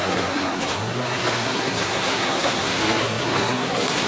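Yamaha jet-drive sport boat motoring past, its engine a steady low drone that steps slightly higher in pitch about a second in, over the rushing of its wake and the choppy inlet water.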